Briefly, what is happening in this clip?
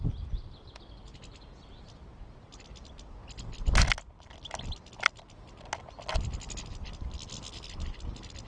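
European goldfinches twittering in rapid, buzzy trills at a seed feeder. A few sharp knocks stand out, the loudest sounds, as the birds land on and peck at the feeder.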